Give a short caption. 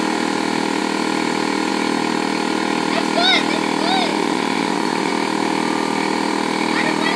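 Air compressor running steadily, pressurising a homemade PVC air cannon through its air hose.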